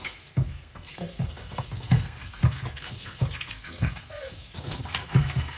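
Tap water running into a stainless steel sink while a heavy non-stick grill pan is scrubbed under it with a soft sponge. Irregular dull thumps, about eight of them, sound over the steady splashing.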